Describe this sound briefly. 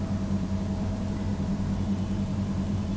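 Steady low hum, even throughout, with a faint higher tone above it and no clicks or changes.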